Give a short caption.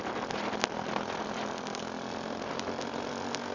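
Briggs & Stratton Animal single-cylinder four-stroke kart engine running at racing speed, its pitch rising and falling with the throttle through the corners.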